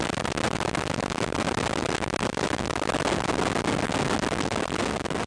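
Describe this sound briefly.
Piper PA-19 Super Cub's engine and propeller running steadily at taxi power, heard loud and close from outside the fuselage.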